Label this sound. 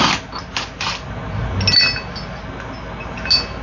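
impact wrench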